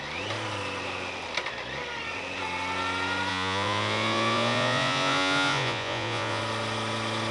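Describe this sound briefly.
Vehicle engine heard from on board, running at a steady speed.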